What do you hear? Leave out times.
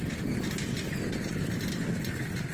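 Wind buffeting the microphone of a moving handheld phone.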